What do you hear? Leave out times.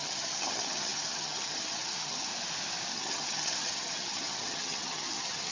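Mountain stream rushing over rocks into a pool.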